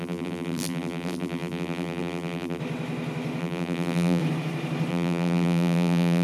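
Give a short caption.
1938 Buick Special's straight-eight engine running smoothly at a steady idle.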